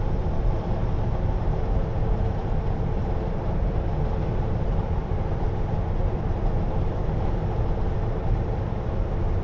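Steady engine drone and road rumble inside the cab of a moving Kenworth W900L semi truck.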